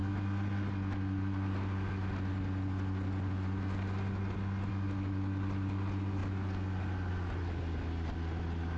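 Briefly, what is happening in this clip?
Arctic Cat 1100 Turbo snowmobile's three-cylinder four-stroke engine, fitted with an MBRP exhaust, running at a steady high speed.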